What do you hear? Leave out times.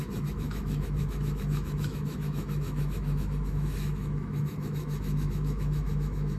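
Crayon rubbing back and forth on paper as a picture is coloured in, a faint scratchy stroking over a steady low hum.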